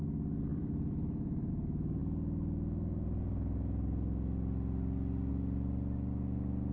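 Straight-piped 1997 Ford F-150 running with true dual exhaust and no mufflers, heard loud from inside the cab as the truck is driven along. A steady, deep exhaust drone.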